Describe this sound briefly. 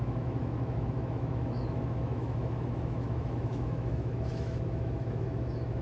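A loud, steady low mechanical hum holding one unchanging pitch, with a few faint clicks.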